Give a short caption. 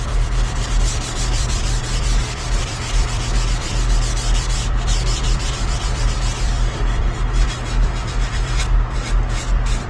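A rag rubbing oil into a cherry wood axe handle: continuous back-and-forth strokes of cloth on wood, the used motor oil being worked in as a finish. A low steady hum runs underneath.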